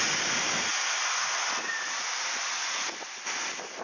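Street traffic passing close: a steady rushing hiss of tyres on the road, with a low engine rumble in the first second that then drops away. A few short clacks follow near the end.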